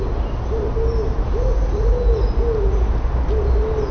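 A dove cooing outdoors: soft, low hooting notes that rise and fall, repeated about twice a second. Small birds chirp faintly and high above it.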